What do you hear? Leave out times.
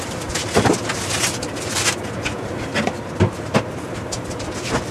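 Kitchen handling sounds.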